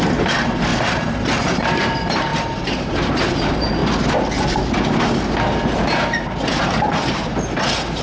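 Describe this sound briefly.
Loaded freight wagons rolling past: irregular clicks and clanks of the wheels over rail joints, with a steady low rumble underneath.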